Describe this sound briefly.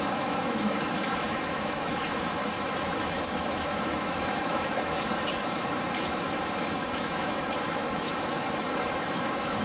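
Artificial rain in an indoor art installation falling steadily on a corrugated-metal shack and the wet floor around it, an even, continuous patter and hiss.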